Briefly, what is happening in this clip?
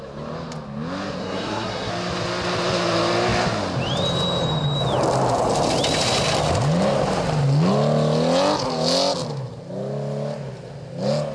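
Rally car engines revving hard and dropping back through gear changes as several cars pass in turn on a dirt stage. The engine note climbs and falls again and again.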